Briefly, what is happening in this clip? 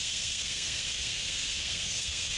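A huge flock of wild budgerigars calling all at once: a dense, unbroken high chatter from thousands of birds.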